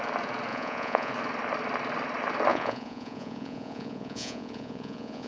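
Wind-up horn gramophone running on past the end of a 78 rpm shellac record: the needle hisses and crackles in the run-out groove through the horn, with a few clicks. About three seconds in this drops to the quieter steady running of the spring motor and turntable once the soundbox is lifted. A sharp clunk comes at the very end as the brake lever is worked.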